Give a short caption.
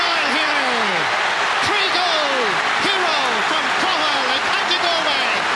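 A large stadium crowd cheering and applauding a hurling goal, many voices yelling over a steady roar.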